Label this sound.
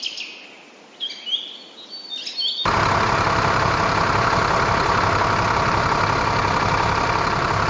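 birds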